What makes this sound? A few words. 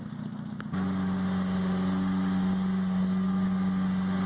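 scissor lift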